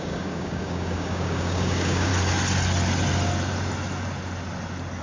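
A vehicle passing close by: a steady low engine hum and a rushing noise that swell to a peak about two and a half seconds in, then fade away.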